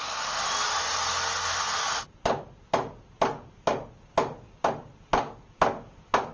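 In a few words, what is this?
tool strikes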